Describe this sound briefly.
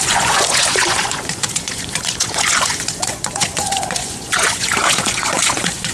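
Hands splashing and sloshing in shallow muddy rice-paddy water and working wet mud.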